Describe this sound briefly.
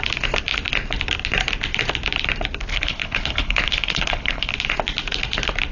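Steady typing on a custom mechanical keyboard: a KBD8X MKII TKL with lubed and filmed Alpaca V2 linear switches in a polycarbonate plate, under PBT keycaps. A dense, even run of keystrokes with a couple of brief pauses.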